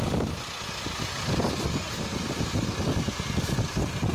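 Massey Ferguson 385 tractor's diesel engine running as the tractor works its rear scraper blade through wet mud and water.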